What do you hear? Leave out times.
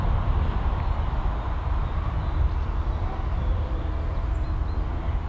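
A driver striking a teed golf ball.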